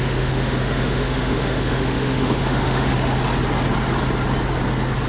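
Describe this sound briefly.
Tractor-driven groundnut thresher running steadily while peanut plants are fed into it, separating the pods. The tractor engine's constant low hum sits under a dense mechanical noise.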